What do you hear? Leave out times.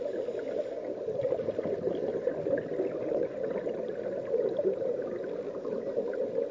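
Steady, muffled rushing and bubbling of water picked up underwater in a pool, with scuba divers breathing close to the camera.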